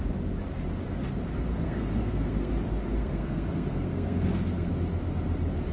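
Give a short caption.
Volksbus 17.230 OD bus's diesel engine idling steadily with a low rumble.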